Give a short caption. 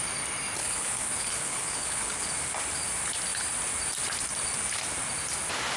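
Tropical forest ambience: a steady hiss with insects calling in high, steady tones that come and go, and scattered short clicks and knocks.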